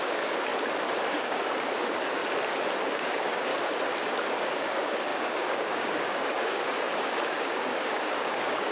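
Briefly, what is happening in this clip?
Shallow rocky stream running steadily, water rippling and splashing over stones in a small riffle.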